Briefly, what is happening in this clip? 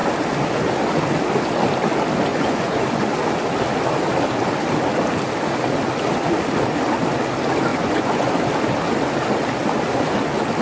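Mountain stream rushing and splashing over rocks in small cascades, a steady, unbroken rush of water.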